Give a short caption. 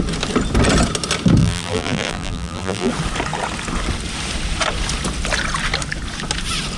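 A kayak being paddled: a double-bladed paddle dipping and splashing in the water, with irregular knocks of the paddle against the kayak's hull.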